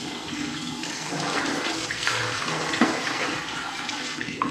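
Steady rushing, churning water in a jacuzzi tub.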